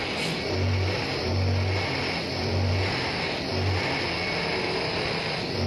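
Electric bench buffing motor running with a steady whine while its cloth buffing wheel polishes a motorbike front wheel hub held against it. A low hum swells and fades about five times.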